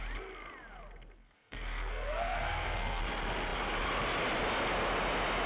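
Electric motor and propeller of a Slow Stick RC plane: a short whine that cuts off, then the motor throttles up with a rising whine and holds at high power for takeoff. Heard from the camera strapped to the plane, under a steady hiss.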